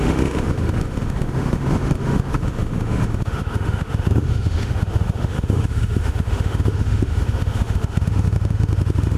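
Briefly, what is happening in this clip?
Yamaha BT1100 Bulldog's air-cooled V-twin running through an IXIL aftermarket exhaust at low speed.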